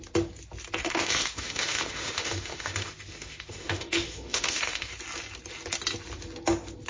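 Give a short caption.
Blocks of gym chalk, dusted with pigment powder, being crushed and crumbled by hand into a pile of broken pieces: irregular crunching and crackling with clinks of hard chalk fragments knocking together.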